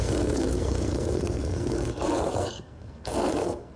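A person slurping hot kalguksu broth from a stainless-steel bowl: one long sip of about two seconds, then two short slurps.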